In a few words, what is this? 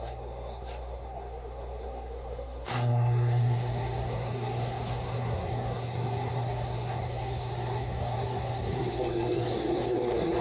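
lathe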